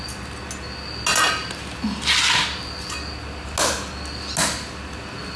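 Meat cleaver chopping through a raw whole chicken onto a wooden chopping board: three sharp chops, about a second in and then twice close together near four seconds, with a softer noise between the first two.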